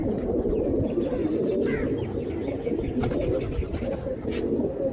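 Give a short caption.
A flock of domestic pigeons cooing together, many low coos overlapping into a continuous chorus.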